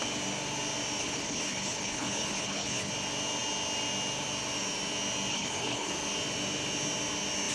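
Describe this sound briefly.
An electric motor runs steadily with a constant hum.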